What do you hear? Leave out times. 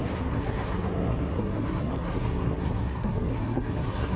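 Steady rumble of an express train running, heard from an open coach doorway, with wind buffeting the microphone.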